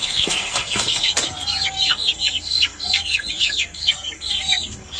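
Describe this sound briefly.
Young chickens peeping over and over.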